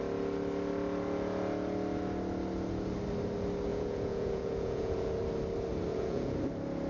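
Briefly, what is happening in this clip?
Stock car's V8 engine running hard under load, heard from inside the cockpit.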